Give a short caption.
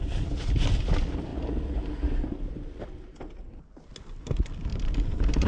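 Mountain bike riding down a dirt trail: tyres rolling over rough ground, with the bike clattering and rattling over bumps and a deep steady rumble.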